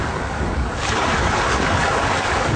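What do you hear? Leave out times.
Sea waves breaking and washing up a beach.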